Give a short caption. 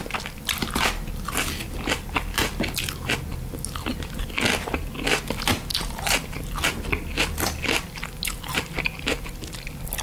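Close-miked crunchy chewing and biting of crisp salad lettuce, a dense run of sharp crunches with wet mouth sounds.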